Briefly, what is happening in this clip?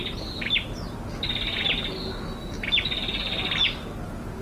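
Tailorbird (Orthotomus sepium) calling in a cage.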